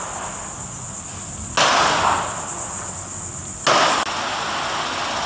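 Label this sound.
gunshot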